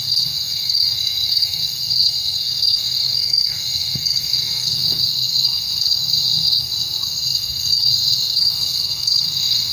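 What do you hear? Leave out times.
Insects chirping.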